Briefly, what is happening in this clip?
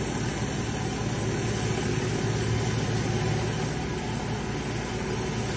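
Pressure washer running steadily while a flat surface cleaner is pushed over wet stone paving, its spray giving a continuous rushing noise over a low engine hum.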